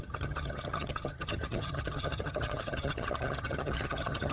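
Spinning reel being cranked steadily to wind braided line onto its spool: a fast, continuous run of light ticks and whirring from the turning rotor. The spool of braid turns on the rock as the line pays off.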